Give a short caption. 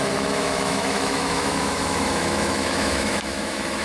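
Large six-rotor agricultural spraying drone with 75 cm propellers hovering, its rotors giving a steady multi-toned drone whose pitches drift up and down as the motors adjust to hold position.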